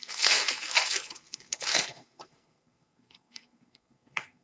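Foil wrapper of an Upper Deck hockey card pack being torn open, a crinkly tearing for about two seconds, then a few faint ticks.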